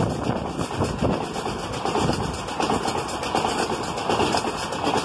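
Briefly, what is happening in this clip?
Indian Railways passenger train running past, its wheels clattering rapidly over the rail joints in a continuous, uneven din.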